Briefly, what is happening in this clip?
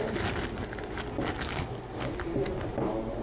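Dry rice being poured from a plastic sandwich bag into a nylon knee-high stretched over a cup: the bag crinkles and the grains make scattered clicks.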